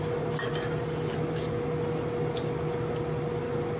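Forks clicking against crab-leg shells and porcelain bowls as crab meat is picked out, a few sparse light clinks over a steady background hum.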